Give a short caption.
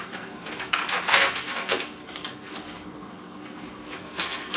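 Old, stiff sheets of paper rustling and crackling as they are lifted, shuffled and laid down, in several separate bursts.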